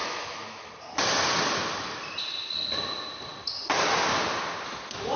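Badminton rackets striking the shuttlecock during a doubles rally: three sharp hits, about a second apart and three and a half seconds in, each ringing out in the echo of a large hall. A player's voice is heard briefly near the end.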